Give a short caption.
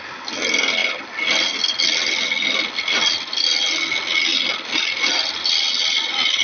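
Wood lathe turning a squared wooden blank while a hand-held gouge cuts into it: continuous loud scraping and rattling chatter as the blank is roughed down from square to round.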